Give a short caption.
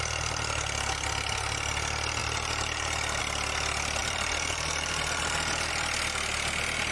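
Tractor diesel engine running steadily under load as it pulls a five-tine plough through the soil, a continuous low hum.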